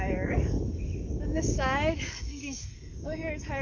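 A woman's voice making three short utterances, the middle one sliding sharply in pitch, over a steady low rumble of wind on the microphone.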